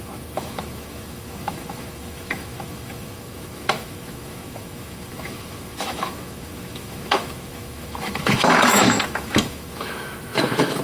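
Small plastic and metal parts being handled: pliers, a wire connector and a removed switch give scattered light clicks, then a louder clatter and rustle of parts being moved about eight and a half seconds in.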